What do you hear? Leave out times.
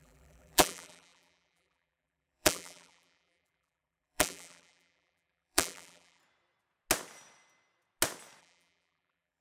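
Lead Star Grunt AR-15-style rifle with a muzzle compensator firing 5.56 rounds in slow semi-automatic, about eighteen sharp shots, each with a short echo tail.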